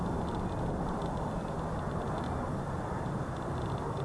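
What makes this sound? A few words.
jet airliner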